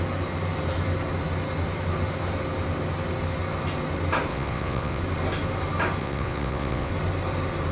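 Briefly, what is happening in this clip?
Toyama Chiho Railway 14760 series electric train standing still at a station, its onboard equipment humming steadily with a held tone. A few short clicks and knocks come at scattered moments.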